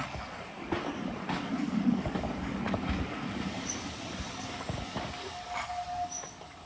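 Heritage steam-hauled railway carriages rolling round a curve: wheels click over the rail joints, with a brief high squeal from the wheels on the curve near the end.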